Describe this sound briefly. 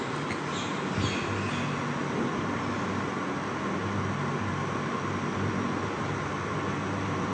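Induction cooktop running while it heats oil in a wok.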